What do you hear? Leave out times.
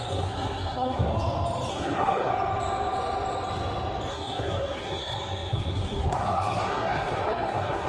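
Handball match in a sports hall: the ball bouncing on the court floor amid players' and onlookers' shouts, all echoing in the large hall.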